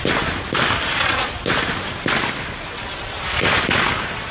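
Display fireworks going off: about six sharp bangs at irregular spacing, with a fizzing crackle from glittering stars between them.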